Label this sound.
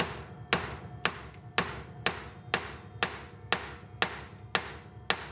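hammer crimper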